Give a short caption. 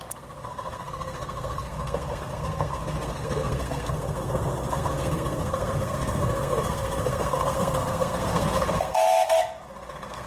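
A 7¼-inch gauge miniature steam locomotive running with its train, growing louder as it approaches.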